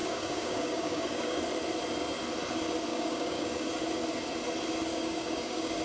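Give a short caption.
Electric mixer running steadily, with a constant motor whine over a whirring hum, beating cookie dough as flour is added in batches.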